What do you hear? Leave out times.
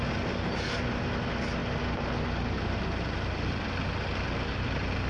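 Volvo EC300 excavator's diesel engine running under load, its tone coming and going as it works.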